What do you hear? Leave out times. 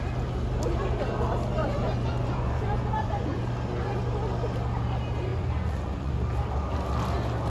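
Indistinct chatter of onlookers.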